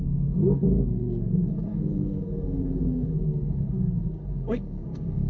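Audi R8 engine running at low revs as the car rolls slowly, a steady low rumble of engine and road noise that dips slightly just before the end.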